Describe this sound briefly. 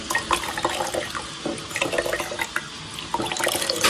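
Water draining and dripping from a clump of soaked moss squeezed by hand into a glass jar of liquid.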